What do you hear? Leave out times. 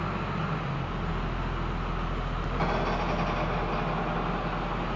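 Farm tractor engines running steadily, their tone changing several times.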